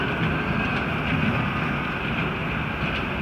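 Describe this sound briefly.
7.25 in gauge Tinkerbell-class live steam locomotive running along the miniature railway track: a steady rumble with a continuous hiss.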